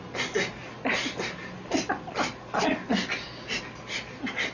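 A man's voice making short, breathy monkey-like noises in quick irregular bursts, voicing a monkey hand puppet.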